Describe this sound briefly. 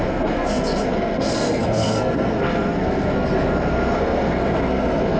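Small diesel shunting locomotive running as it pulls a passenger coach slowly along curved track, its engine note steady under the rumble of wheels on rail.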